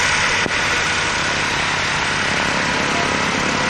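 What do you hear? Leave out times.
Radial piston engine of a World War II warbird running at taxiing power, a steady idle-like engine note.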